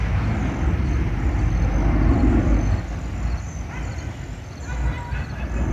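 Jet noise of an Airbus A321-231's IAE V2500 engines fading to a low rumble as the airliner climbs away, with faint high chirps above it.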